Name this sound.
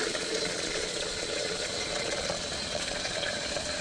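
water tap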